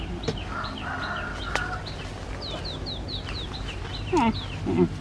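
Birds chirping: a run of quick, high, falling chirps, about three a second, with two lower falling calls near the end.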